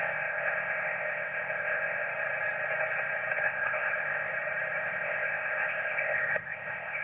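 Steady HF static from a Yaesu FT-857 transceiver's speaker, receiving on the 20-metre band in upper sideband with no clear station, while the tuning knob is turned through the band. The hiss dips briefly about a second before the end.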